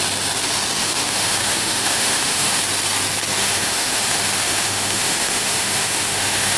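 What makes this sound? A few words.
sparkler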